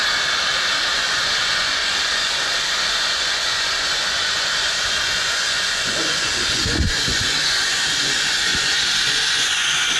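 Steady hiss of hydrogen flowing into a weather balloon envelope as it is inflated for a radiosonde launch, growing a little louder near the end. A short low thump about six and a half seconds in.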